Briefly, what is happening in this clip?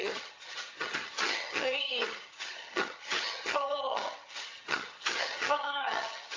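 Two people doing burpees on a wooden floor: a busy run of slaps and thuds from hands and feet landing.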